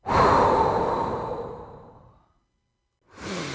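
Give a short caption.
Slow, deep human breaths paced for a breathing exercise.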